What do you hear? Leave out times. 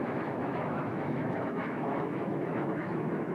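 Red Arrows BAe Hawk T1 jets flying a smoke-trailing display overhead, their Adour turbofans heard as a steady, even jet noise without clear tones.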